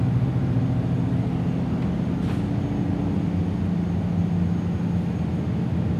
Toronto Division, ON, Canada - Ferry to Toronto Islands
Recorded on the Sam McBride ferry to Toronto Islands, leaving mainland ferry terminal and arriving at Centre Island terminal.
Ontario, Canada